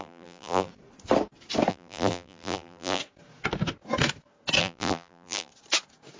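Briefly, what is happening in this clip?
A string of handling sounds from household items: short clicks, taps and scrapes of plastic and cardboard.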